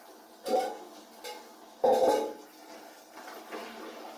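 Clothes being hand-washed in a plastic bucket of water: two sudden loud knocks with splashing, one about a second in and a louder one about two seconds in, over a low steady background.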